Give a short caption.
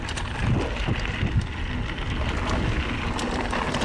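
Mountain bike riding down a dirt and rock trail: tyres rolling and the bike clattering with many small knocks, and wind buffeting the microphone.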